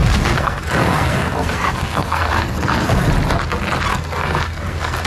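Irregular scraping and rustling as a homemade catamaran of two plastic kayaks under a wooden deck is handled on a sandy bank, over wind noise on the microphone.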